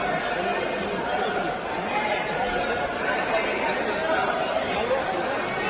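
Crowd chatter: many men's voices talking over one another at once in a large indoor hall, a steady babble with no single voice standing out.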